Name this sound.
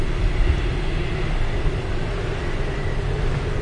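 rumble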